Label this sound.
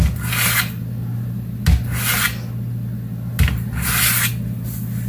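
cutting board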